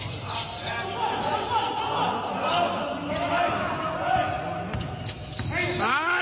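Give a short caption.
Basketball dribbling and bouncing on a hardwood gym floor during a scrimmage.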